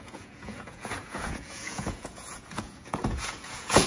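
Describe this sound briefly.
Unboxing noises: packing material rustling and scattered knocks and clicks as a boxed cutting board is unwrapped and handled.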